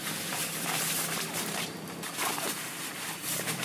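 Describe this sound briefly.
Heavy rain pattering on a nylon tarp overhead while stiff fabric camping gear is unfolded and handled, crinkling and rustling with small knocks.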